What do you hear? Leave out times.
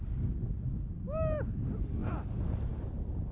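Wind buffeting the microphone on an exposed glacier ridge.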